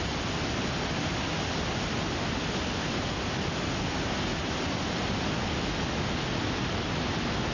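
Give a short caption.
Steady rush of water pouring over a concrete dam spillway.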